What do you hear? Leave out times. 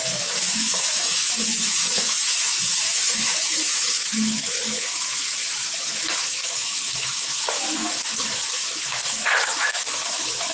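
Chopped onion sizzling loudly in hot oil in a steel kadhai, the sizzle slowly dying down as the onion cooks.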